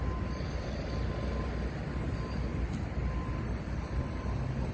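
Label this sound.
construction machinery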